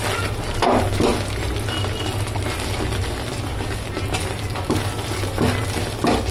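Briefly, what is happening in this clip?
Wooden spatula stirring and mashing thick flour dough in a nonstick pan, with soft scrapes and a few short knocks against the pan.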